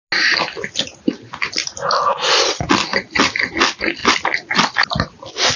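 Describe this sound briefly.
Close-miked eating of pork back ribs: a person biting and chewing meat, with wet mouth clicks and smacks.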